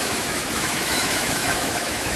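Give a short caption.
Heavy rain pouring down in a steady hiss, with strong wind gusting and buffeting the microphone in uneven low rumbles.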